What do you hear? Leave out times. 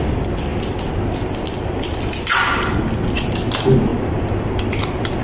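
Adhesive tape being torn from a roll and small pieces of tape and plastic handled in the fingers: scattered faint rips, crinkles and clicks.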